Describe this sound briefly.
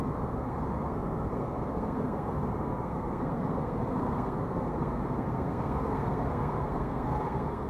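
Engine and tyre noise heard inside a moving car's cabin.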